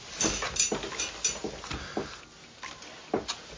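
Hands handling a laptop while cleaning it with a wipe and cloth: irregular light knocks, taps and rustling rubs.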